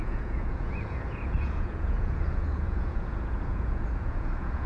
Hochwaldstraße, 12:30 Uhr, PCM Rekorder
11 May 2013, 12:30